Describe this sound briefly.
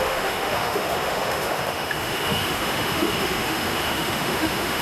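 Shallow forest stream running steadily over rocks, an even rushing water noise.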